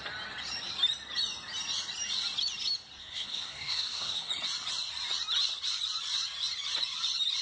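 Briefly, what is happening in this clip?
A chorus of birds chattering and screeching in dense, high-pitched calls.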